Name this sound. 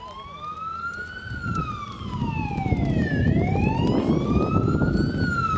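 fire engine siren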